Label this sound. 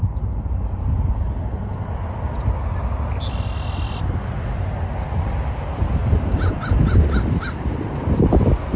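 jet airliner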